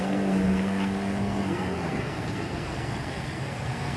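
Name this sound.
boat engine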